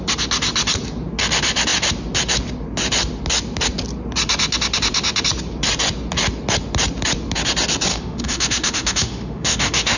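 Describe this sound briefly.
Nail file rasping across a fingernail in quick, repeated back-and-forth strokes, in runs broken by short pauses.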